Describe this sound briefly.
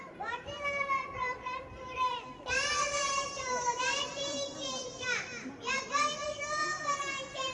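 A young child's high-pitched voice through a microphone, speaking in short phrases with brief pauses.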